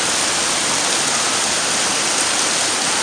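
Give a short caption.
River water rushing steadily over rocks, an even, unbroken noise.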